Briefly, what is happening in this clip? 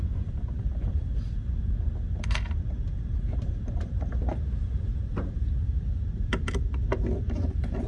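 Hand screwdriver turning screws into the plastic mount of a mower's drive circuit board: a few scattered clicks and handling knocks.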